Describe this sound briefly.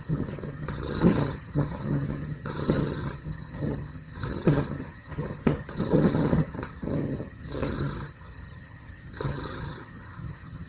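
A person imitating a cat's purr: a low rolling rumble that pulses on and off with each breath.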